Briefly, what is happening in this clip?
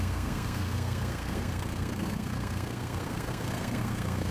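A river boat's gasoline motor running at a steady speed, a constant low drone.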